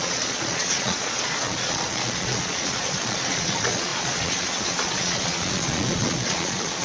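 Hailstorm: hail and rain pelting a garden as a steady dense hiss, with scattered sharp clicks of hailstones striking.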